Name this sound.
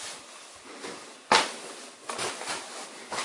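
footsteps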